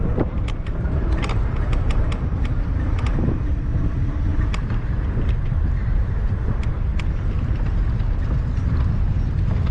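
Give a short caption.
Bicycle ride noise: wind on the action camera's microphone and the rumble of tyres rolling over paving, with scattered clicks and rattles.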